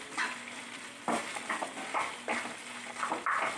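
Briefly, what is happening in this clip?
Black spatula stirring and scraping thick masala paste frying in oil in a non-stick kadai, over a low sizzle.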